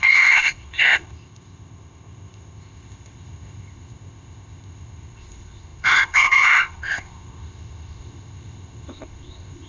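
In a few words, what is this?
rooster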